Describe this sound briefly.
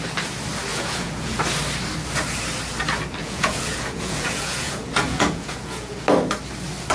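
Scattered knocks and thuds from a grooming table and tools being handled.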